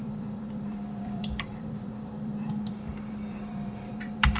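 Scattered clicks of a computer mouse and keyboard: a few soft single and paired clicks, then a louder double click near the end, over a steady low hum.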